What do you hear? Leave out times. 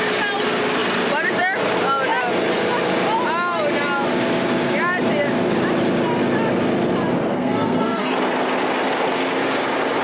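A tank under way, its engine running at a steady note over a broad noise of travel.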